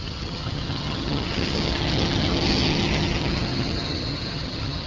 Sound effects > Vehicles
tampere bus6
bus, transportation, vehicle